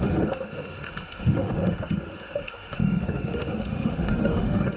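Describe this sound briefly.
Muffled underwater bubbling and gurgling from divers breathing through SNUBA regulators, heard by a camera under the water.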